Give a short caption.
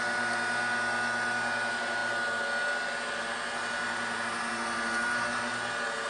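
1990s Dirt Devil Handy Zip corded handheld vacuum running steadily over carpet with its rotating brush bar, a constant high motor whine over a lower hum.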